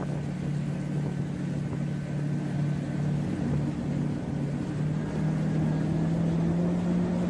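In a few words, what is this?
jet ski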